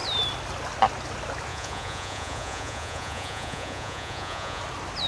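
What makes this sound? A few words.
ambience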